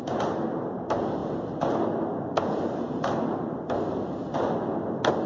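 Large Chinese barrel drums beaten with wooden sticks by a group of drummers in a steady beat, about three strokes every two seconds. Each boom rings on into the next.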